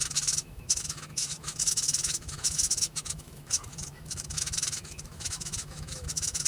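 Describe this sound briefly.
Marker tip rubbing across paper in repeated back-and-forth colouring strokes, a soft scratchy hiss that stops briefly now and then, over a steady low hum.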